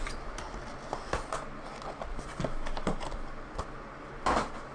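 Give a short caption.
Hands handling trading card boxes and cased cards on a table.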